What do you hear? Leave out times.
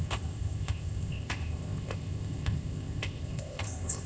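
Footsteps climbing concrete stairs.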